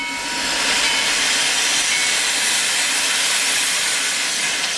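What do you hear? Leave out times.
Shay geared steam locomotive standing and venting steam.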